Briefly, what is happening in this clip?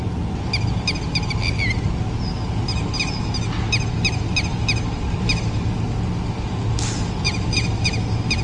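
Red-wattled lapwing calling in repeated bouts of quick, sharp, ringing notes, some bouts ending in a short falling note, over a steady low hum.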